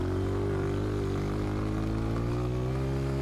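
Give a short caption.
Honda CRF125F dirt bike's single-cylinder four-stroke engine under way, its pitch climbing and dropping again and again as the throttle is rolled on and off through corners and straights.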